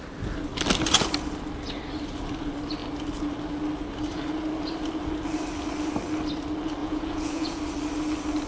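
A bicycle rolls along a tiled sidewalk with steady rolling and wind noise and a few light clicks. Over this runs a steady hum held at one pitch, which stops abruptly at the end.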